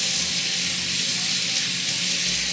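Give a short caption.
Kitchen faucet running steadily into the sink, a constant hiss of falling water that was turned on just before.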